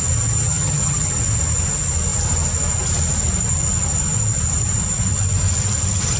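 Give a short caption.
Chorus of insects making a continuous, steady high-pitched whine, over a low rumble.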